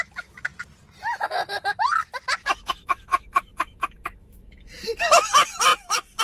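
A small child laughing hard, then, about two seconds in, a man laughing loudly in a fast, high-pitched run of short ha-ha sounds, about four to five a second.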